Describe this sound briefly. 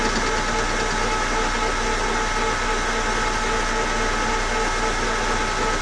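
Lance metal lathe running steadily, turning a collet closer spindle adapter in the chuck while it is gently trued up; a steady whine sits over an even running hum.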